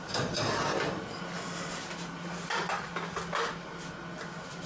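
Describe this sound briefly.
Wire oven rack pulled out on its runners and a metal baking dish set down on it: a few separate metallic knocks and clatters, over a steady low hum.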